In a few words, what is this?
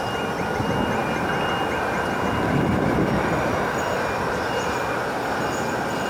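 electric train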